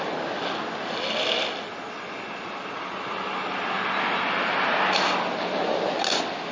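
Sharp pops from the guns of a 1/200-scale Bismarck model warship firing: one pop about four and a half seconds in and a louder double pop about a second later, over a steady hiss.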